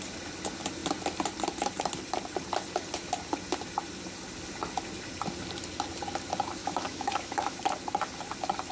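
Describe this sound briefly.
A metal spoon whisking gram flour and fine wheat flour into water in a stainless steel cup, clinking quickly against the cup's sides.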